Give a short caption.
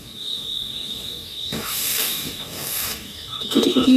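Night insects, crickets among them, chirring steadily.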